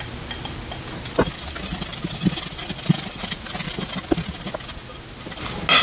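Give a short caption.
A utensil stirring batter in a stainless steel mixing bowl.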